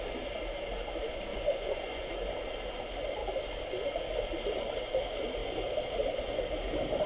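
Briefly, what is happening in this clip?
Muffled rushing and gurgling of water picked up by a camera held underwater.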